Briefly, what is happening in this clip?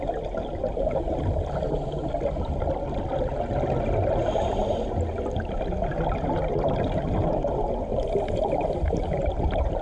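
Scuba divers breathing through regulators underwater: exhaled bubbles gurgling and rumbling in irregular surges, with a few short hisses, all muffled and low-pitched.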